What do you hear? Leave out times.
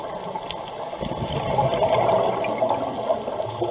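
Scuba diver breathing through a regulator underwater.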